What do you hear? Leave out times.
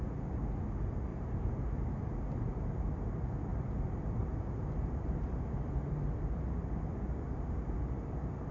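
Steady cabin noise inside an Airbus A320 airliner in descent: an even, low rush of airflow and jet engine noise, without changes.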